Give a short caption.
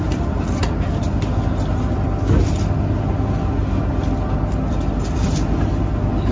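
Aluminium foil rustling and crinkling as it is pressed down over a cooking pot, over a steady low rumble from the kitchen.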